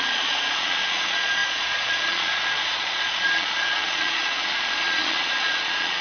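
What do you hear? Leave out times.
Electric car polisher running steadily against paintwork, a high motor whine with a constant pitch.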